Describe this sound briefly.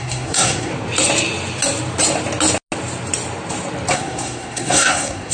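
Metal spatula scraping and clinking against a steel kadhai while ground makhana (fox nuts) is stirred and roasted.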